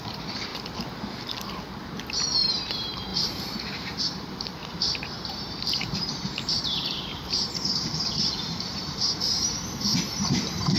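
Small birds chirping, many short high calls one after another. Near the end an approaching electric train's low rumble builds, with a few knocks.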